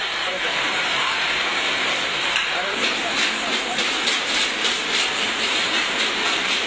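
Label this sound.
hiss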